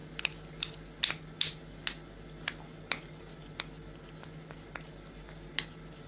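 Metal teaspoon clicking and scraping against a small cup while scooping honey out of it into a bowl. About a dozen light, sharp clicks come at irregular intervals.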